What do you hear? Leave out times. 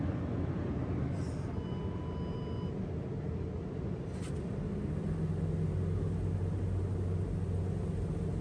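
Water jets spraying and sheeting over a car in an automated tunnel car wash, heard from inside the cabin as a steady heavy rush with a low rumble.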